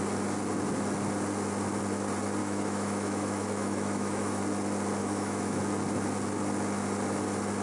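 Game-drive vehicle's engine idling, a steady low hum.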